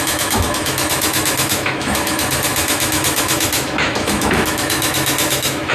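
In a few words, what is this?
clicking mechanism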